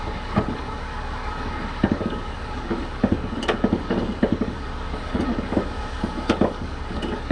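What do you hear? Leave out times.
Cargo strap being worked at a flatbed trailer's side rail, with irregular metallic clicks and knocks from the strap hardware in clusters over a steady low hum.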